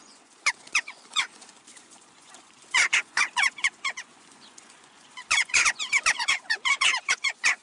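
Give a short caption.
A flock of western jackdaws calling: many short, sharp calls overlapping, coming in loud bunches with thinner spells between.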